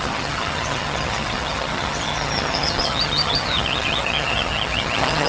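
Willow warbler singing one phrase of high notes that step down in pitch over about three seconds, starting about two seconds in, over a faint steady hiss of forest background; another phrase begins near the end.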